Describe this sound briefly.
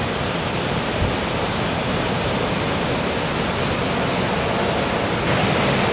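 Steady rushing noise of ocean surf breaking.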